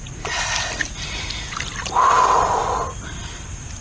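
Shallow water sloshing around a large blue catfish held by the tail while it is revived for release, with a short splash starting suddenly about two seconds in and fading within a second.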